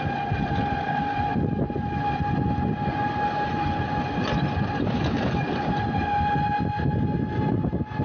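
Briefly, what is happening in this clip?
Running noise of a moving vehicle heard from on board: a rough, uneven rumble with a steady high-pitched whine held throughout.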